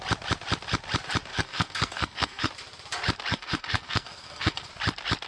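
Airsoft gun firing rapid single shots, a sharp crack about five times a second, with a short break about three seconds in.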